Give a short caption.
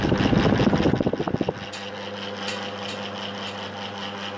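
Niga FC05-60 mini ceiling fan running with a steady motor hum and an airy whoosh.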